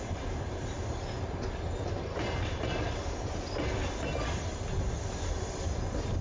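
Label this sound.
train wheels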